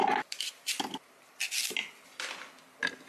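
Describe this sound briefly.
Chef's knife cutting a carrot on a wooden cutting board, several separate chops.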